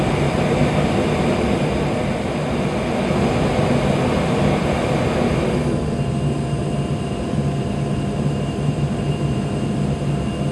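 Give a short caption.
Pratt & Whitney JT8D jet engine of a McDonnell Douglas DC-9 starting up, heard from inside the cabin.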